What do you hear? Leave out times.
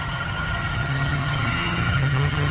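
Motorcycle engine riding at low speed, heard from the rider's helmet camera.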